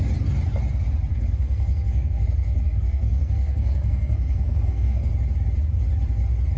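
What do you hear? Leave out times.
Ford 302 (5.0 L) V8 idling steadily at about 850 rpm, with a deep exhaust rumble. It runs quiet with no valvetrain tap or knock, the slipped roller rocker having been refitted.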